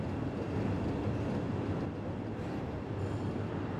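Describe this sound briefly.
Chicago 'L' rapid-transit trains running over the elevated steel track and round a tight curve, with a heavy steady rumble and wheel clatter.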